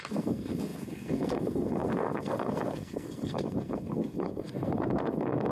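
Wind buffeting the microphone of a hand-held camera, with rustling and knocks from the camera being handled. A brief, loud scrape comes right at the start.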